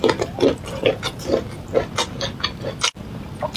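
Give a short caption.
Close-up mouth sounds of someone chewing and biting roasted meat off the bone: irregular wet smacks and crackles.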